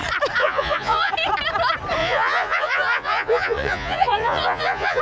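Several people laughing and giggling together, voices overlapping, with crowd chatter behind.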